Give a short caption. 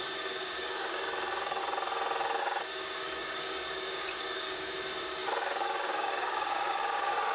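Metal lathe running with a steady machine whine while a twist drill bores into a spinning steel bushing.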